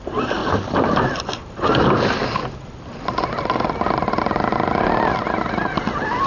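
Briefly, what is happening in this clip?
Scale RC crawler truck's electric motor and gearbox whining, the pitch rising and falling with the throttle, as it climbs over a log, with scrapes and knocks from the tyres and chassis on wood and leaf litter.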